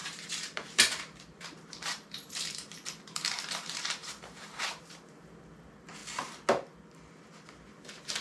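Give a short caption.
Small cardboard boxes and camera accessory parts being handled and unpacked on a table: irregular rustling, scraping and sharp clicks.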